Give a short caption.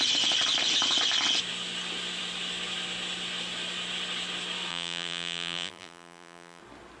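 Glass bong bubbling as it is hit.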